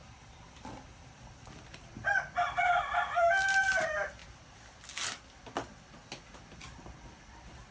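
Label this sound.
rooster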